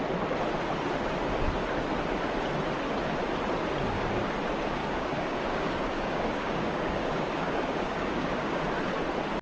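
River water rushing steadily over rocks through a shallow riffle, an even, unbroken sound that cuts off abruptly at the very end.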